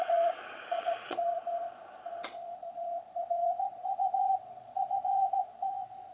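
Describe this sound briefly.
Ten-Tec Century 21 transceiver receiving a Morse code (CW) signal: one beat tone near 700 Hz keyed on and off, its pitch sliding as the main tuning knob is turned.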